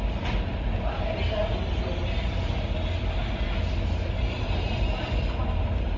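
Steady low background rumble of room noise in a fast-food dining room, with faint voices about a second in.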